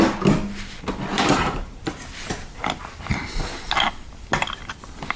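Scattered light clicks and knocks of small metal parts being handled: a lock plug and a pair of fine steel tweezers, over a wooden tray. The sharpest tick comes about four seconds in.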